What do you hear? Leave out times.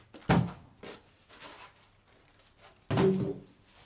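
Cardboard cartons being handled and set down.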